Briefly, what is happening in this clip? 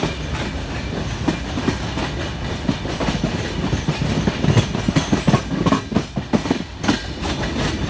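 Bangladesh Railway passenger carriage running along the track, a steady low rumble with frequent sharp clicks and clacks of the wheels over rail joints, heard from inside at an open window.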